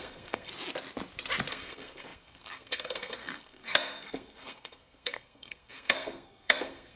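Sharp metallic clicks and clinks at irregular intervals from a torque wrench and socket on a motorcycle's rear axle nut as it is tightened to 72 ft-lb.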